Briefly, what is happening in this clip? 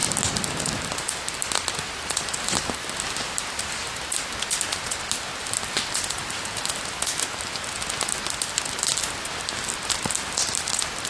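Small wood campfire crackling as it catches.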